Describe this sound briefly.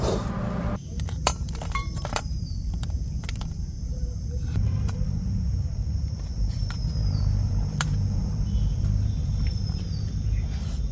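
Metal wok scraping and clinking against a clay plate as crab curry is tipped out of it.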